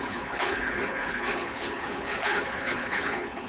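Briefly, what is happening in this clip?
Roland GX-24 vinyl cutter running a contour cut, its servo-driven cutting carriage and grit rollers moving the blade and paper with a steady mechanical whirr and a few sharp clicks.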